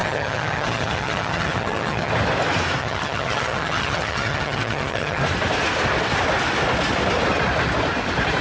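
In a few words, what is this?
train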